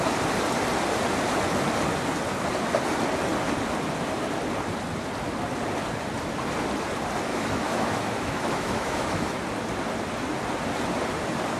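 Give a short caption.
Long freight train of open wagons rolling past at a distance: a steady rumble of wheels on rails, with a few short sharp clanks.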